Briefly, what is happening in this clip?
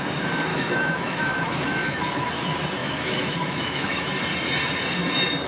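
Railway passenger carriages rolling past, their steel wheels rumbling on the rails with thin, high wheel squeal.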